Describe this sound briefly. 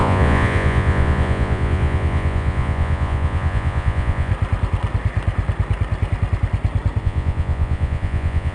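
A small motorcycle engine idles close by with a steady, rapid low beat.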